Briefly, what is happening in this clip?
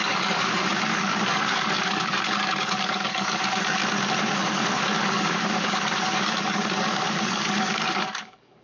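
Cordless drill spinning a drum drain auger, a steady whirr as the snake's cable is drawn back out of a clogged kitchen drain line.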